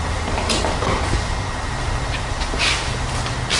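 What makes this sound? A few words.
rustling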